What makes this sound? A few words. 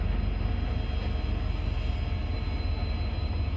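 freight train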